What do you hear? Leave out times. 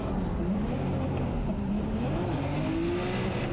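Turbocharged BMW M3 drift car's engine, heard from inside the cabin.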